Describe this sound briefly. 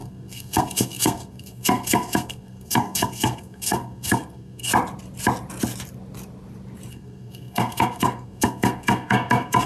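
Cleaver chopping on a wooden cutting board, mincing water chestnuts.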